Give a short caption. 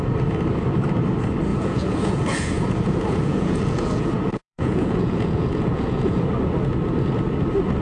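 Passenger ferry's engines running at cruising speed: a steady low drone with a faint thin whine above it, under the rush of wind and water past the boat.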